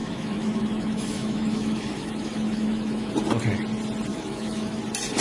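Jewelry laser welding machine running with a steady low hum, with a few short clicks in the second half.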